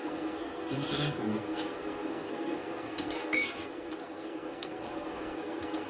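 Aluminium pieces clinking and scraping against a steel welding table as they are set in place, loudest just before three and a half seconds in, followed by a few light clicks. A steady hum runs underneath; no welding arc is heard.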